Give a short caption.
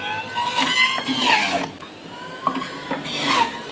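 Panasonic juicer-blender motor running, its whine dipping and rising in pitch several times, with a few knocks.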